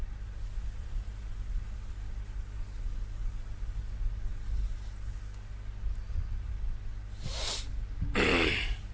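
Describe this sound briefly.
Steady low hum with no speech.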